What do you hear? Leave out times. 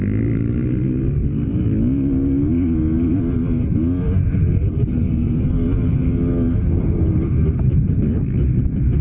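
Honda CR500's two-stroke single-cylinder engine under riding load, its revs climbing and dropping over and over as the rider accelerates, shifts and backs off.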